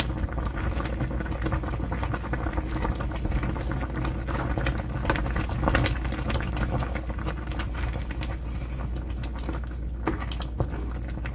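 Thick red gochujang tteokbokki sauce bubbling and popping steadily in a wide pan as rice cakes and fish cakes simmer, with a utensil stirring through it in the second half.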